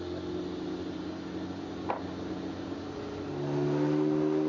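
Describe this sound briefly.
Outboard motor of a river longboat running under way, a steady engine hum.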